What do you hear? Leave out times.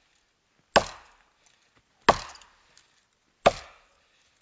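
An axe chopping wood.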